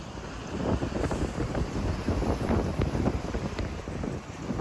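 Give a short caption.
Riding at the open window of a moving city bus: steady road and wind noise.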